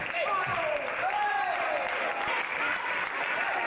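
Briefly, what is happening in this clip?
Table tennis rallies: a celluloid-type ball ticking off rackets and bouncing on the table in a large, echoing hall.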